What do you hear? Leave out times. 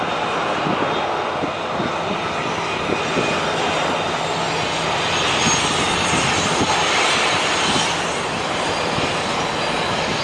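Two double-stack freight trains rolling downgrade side by side: a steady rumble and clatter of wheels on rail.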